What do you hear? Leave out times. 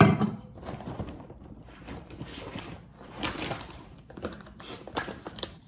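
Groceries being unpacked from shopping bags: irregular rustling and crinkling of bags and packaging with scattered knocks.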